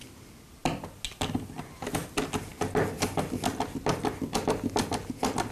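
Hand screwdriver driving a screw into a plastic part. From about a second in there is a string of light, irregular clicks and taps, about four a second.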